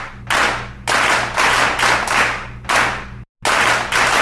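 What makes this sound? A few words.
clapping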